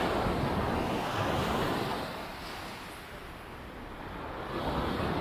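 Sea waves washing onto a beach: one wave surges in right at the start and ebbs away by the middle, and the next swells in near the end.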